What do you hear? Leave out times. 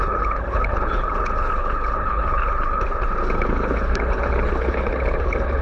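Kawasaki Ninja 250's parallel-twin engine running under way at low speed, its pitch rising and falling gently as the throttle changes, over a heavy, steady low rumble.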